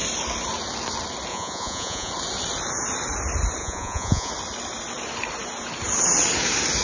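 Steady hiss of water spraying from a Chapin hose-end sprayer onto grass, swelling louder for about a second near the end, with a small knock near the middle.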